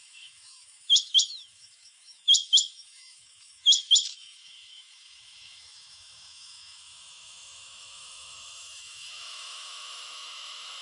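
Rain quail calling four times, each call a pair of sharp, high whistled notes, about a second and a half apart. After the calls a steady high insect hum rises and holds.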